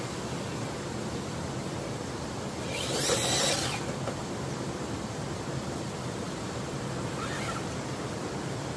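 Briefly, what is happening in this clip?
Steady wind noise on the microphone.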